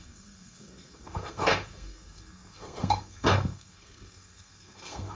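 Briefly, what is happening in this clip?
Intermittent kitchen clatter.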